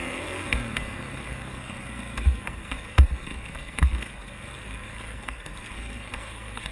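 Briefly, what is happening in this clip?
KTM 450 XC-W dirt bike's single-cylinder four-stroke engine running under changing throttle, its pitch rising and falling as the bike is ridden, with scattered sharp thumps and knocks.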